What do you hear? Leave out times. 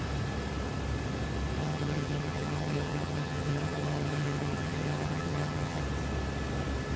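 Helicopter engine and rotor noise heard from inside the cabin: a steady, loud drone with a strong low hum and a couple of faint steady whines above it.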